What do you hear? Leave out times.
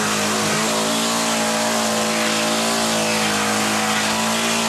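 Petrol chainsaw running at full throttle as its bar cuts through wooden floorboards.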